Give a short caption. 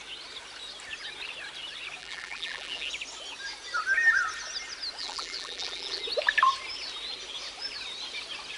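Rainforest ambience: a dense chorus of fast, high chirping animal calls.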